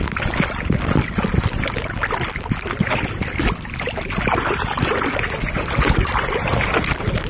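Water sloshing and splashing against a small boat's hull, with wind on the microphone making irregular crackles.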